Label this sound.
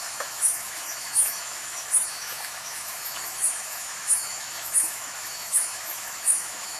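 insect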